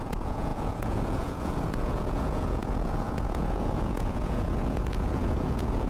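TVS Apache RR 310 motorcycle being ridden at speed on a highway: a steady rush of engine and wind noise over the microphone, loudest in the low end.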